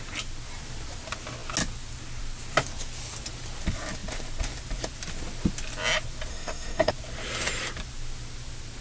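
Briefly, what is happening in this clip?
Light plastic clicks and taps from card-stamping tools being handled.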